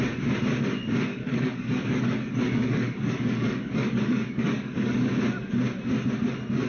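Marching drums of a folklore march company beating a steady march rhythm, about four strokes a second.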